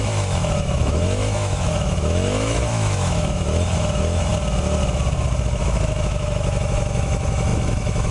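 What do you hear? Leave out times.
Warm Hyosung GT125's 125 cc V-twin engine running through a Takkoni sport exhaust with its dB killer removed, revved while standing.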